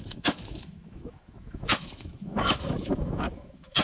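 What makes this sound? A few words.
pistol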